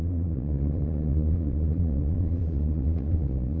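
Car driving along a road, heard from inside the cabin: a steady low rumble of engine and tyre noise.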